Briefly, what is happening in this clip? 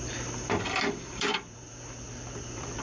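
Hands screwing the cap back onto the carburetor of a 49cc pocket bike engine, with the throttle cable fitted.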